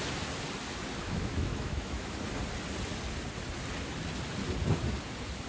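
Sea waves washing on the shore, with wind gusting over the microphone in deep rumbling buffets, strongest right at the start and again about five seconds in.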